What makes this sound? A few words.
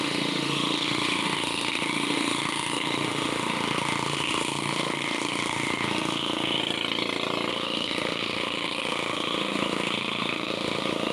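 boat engine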